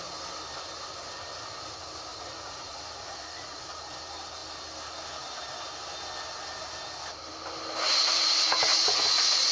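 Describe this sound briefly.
Sawmill band saw running steadily.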